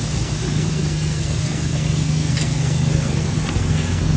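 An engine running steadily with a low, even hum, over street background noise.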